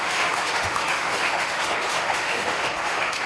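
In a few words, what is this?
applause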